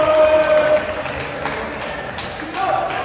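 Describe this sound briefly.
Indoor volleyball rally in a gymnasium: players and onlookers shouting and calling throughout, with the dull thuds of the ball being hit and bouncing on the hardwood floor.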